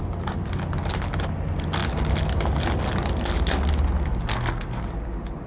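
Plastic courier bag crinkling and crackling as it is cut open with small school scissors: a run of irregular snips and rustles.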